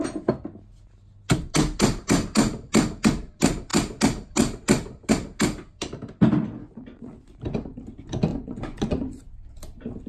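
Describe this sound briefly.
Mallet blows on a 22k gold bangle fitted over a steel bangle mandrel, shaping the bangle. A few scattered knocks come first.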